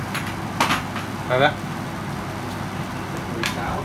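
A few short clicks and scrapes as the sections of a Daiwa telescopic fishing rod are pulled out by hand, over a steady low hum.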